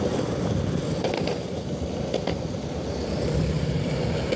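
Skateboard wheels rolling over a cracked concrete street: a steady low rumble with a few sharp clicks.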